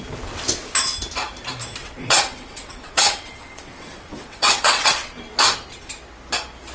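Short jingling shakes of a handheld rattle, about eight in all at irregular spacing, some in quick pairs.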